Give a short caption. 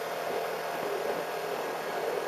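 Motorcycle on the move.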